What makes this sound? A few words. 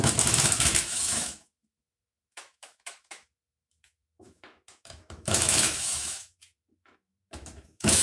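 power tool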